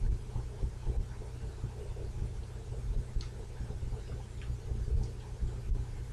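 Low, irregular thumping rumble over a steady low hum, with a few faint soft clicks.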